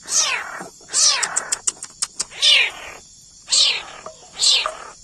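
Leopard cat kitten mewing: about five high, thin calls, each sliding quickly down in pitch, with a few short clicks about two seconds in.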